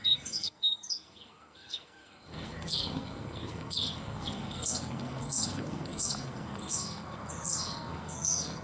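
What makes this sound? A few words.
bird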